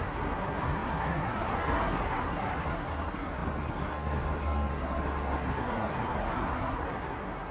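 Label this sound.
vehicle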